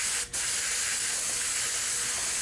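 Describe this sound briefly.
Aerosol spray paint can hissing: four short puffs.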